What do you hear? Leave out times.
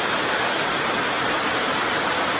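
Steady rushing of flowing water, an even hiss with no distinct strokes or rhythm.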